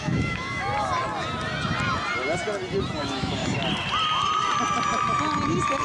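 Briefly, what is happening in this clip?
Several voices of boys and an adult talking and calling out over one another.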